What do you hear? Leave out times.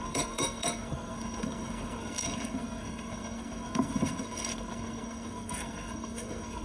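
Plastic spoon stirring kinako (roasted soybean flour) with sugar on a ceramic plate, with a few sharp clinks of the spoon against the plate.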